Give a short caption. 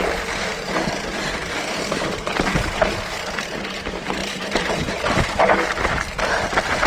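Mountain bike ridden over dry dirt singletrack: a steady rush of tyre and wind noise, broken by frequent knocks and rattles as the bike runs over bumps and rocks.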